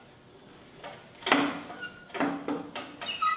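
Irregular metallic knocks and clinks, about seven, a few with a brief ring, as the overdrive housing is shifted and settled on the steel plates of a shop press. The loudest come about one and a half seconds in and near the end.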